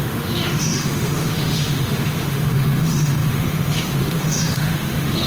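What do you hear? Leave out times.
Small birds chirping repeatedly.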